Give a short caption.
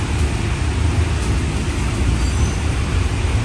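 Steady low rumble of a CityLYNX Gold Line streetcar in motion, heard inside the passenger cabin as it rolls along its rails.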